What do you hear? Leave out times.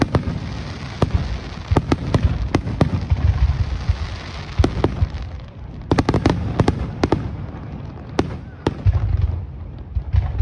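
Aerial firework shells bursting in quick succession, a dense barrage of booms and sharp bangs with a deep rumble under them.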